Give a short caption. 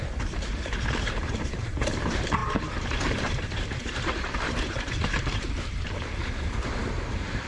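Mountain bike riding fast down a dirt trail: a steady rush of wind on the microphone and tyre noise over dirt, with frequent knocks and rattles as the bike hits bumps and rocks.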